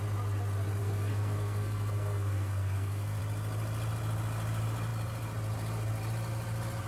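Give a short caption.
Longtail boat's engine running steadily under way.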